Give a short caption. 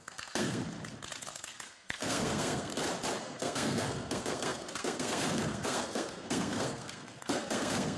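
A ground barrage of fireworks.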